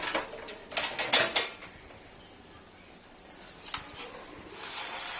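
A wall tap being handled: a few short scrapes and clicks, then a faint hiss that grows near the end.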